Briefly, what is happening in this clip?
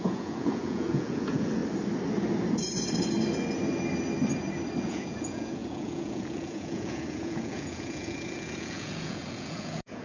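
Electric city tram rolling close past.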